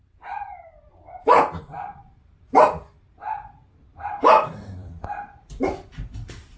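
A small dog barking: about four loud, sharp barks mixed with quieter yips, one of them falling in pitch at the start.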